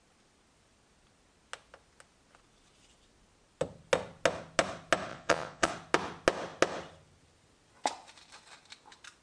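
Upholstery tack hammer driving tacks through cloth into the wooden seat rail of an antique chair: a few light taps, then a run of about ten sharp strikes at roughly three a second, then a few softer taps.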